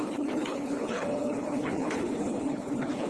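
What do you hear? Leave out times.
JCB 3DX backhoe loader's diesel engine running steadily while its bucket dumps soil and clods into a steel tractor trolley.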